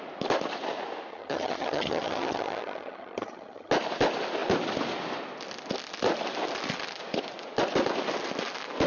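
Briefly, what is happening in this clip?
Fireworks display firing a continuous barrage of aerial bursts.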